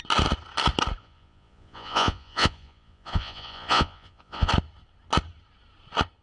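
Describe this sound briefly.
30mm rounds from an A-10's GAU-8 Gatling gun striking the ground around a target tank.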